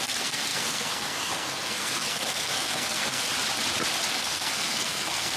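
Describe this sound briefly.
Steady rushing water, a dense even hiss.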